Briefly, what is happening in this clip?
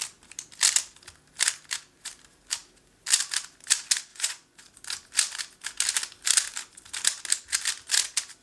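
Moyu RS3 M MagLev magnetic 3x3 speed cube turned fast through a solve: rapid runs of plastic clicking and clacking as the layers turn and the magnets snap them into place.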